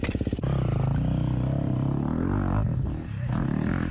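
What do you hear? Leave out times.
Dirt bike engine running with a fast, even putter.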